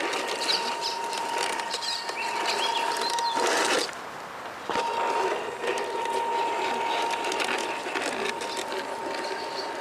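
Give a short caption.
Radio-controlled 4x4 scale crawler driving over forest floor: a steady high motor whine, with irregular bursts of crunching and rustling as its tyres climb over twigs, moss and leaf litter.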